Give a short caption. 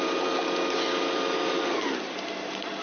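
A compact tractor running on the street.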